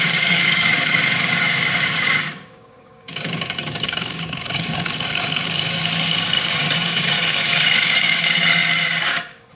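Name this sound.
wood lathe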